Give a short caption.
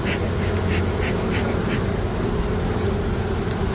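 Honey bees buzzing over an open hive: a steady, dense hum.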